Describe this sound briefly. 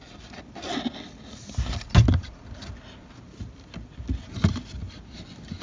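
Braided Venetian blind cord sliding and rubbing through the loops of a monkey's fist knot as it is pulled tight by hand: soft, scattered rustles and scrapes.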